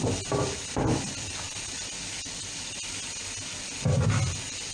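Octopus and peppers sizzling steadily in a covered frying pan on a gas hob. A sharp knock comes about a second in, and a heavier wooden thump just after four seconds as a wooden cutting board is handled.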